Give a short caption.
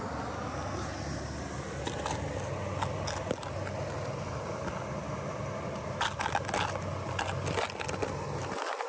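Creek water rushing steadily over a small waterfall, heard close.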